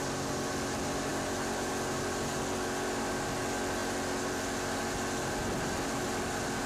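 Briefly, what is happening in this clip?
Outboard motor on an inflatable boat running steadily at speed, over the rush of its churning wake.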